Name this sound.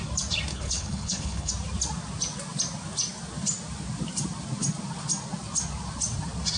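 warbler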